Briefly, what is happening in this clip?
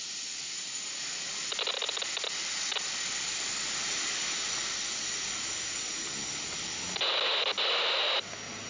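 Locomotive air horn on an EMD GP40WH-2 sounding the grade-crossing signal.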